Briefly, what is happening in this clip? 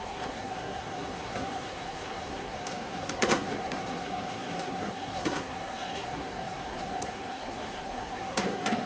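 A few light clicks and taps of a metal PC case and its cover screws being handled and done up by hand.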